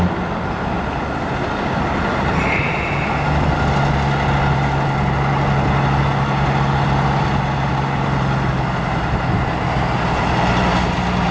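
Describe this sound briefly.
Heavy-haulage prime mover's diesel engine running steadily as it pulls an oversize low-loader.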